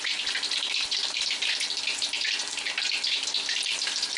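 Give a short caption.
Cornstarch-and-flour-battered shrimp deep-frying in hot oil in a wok.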